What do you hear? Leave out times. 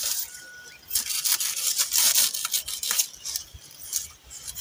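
Panga (machete) cutting into the fleshy leaves at the base of a sisal plant.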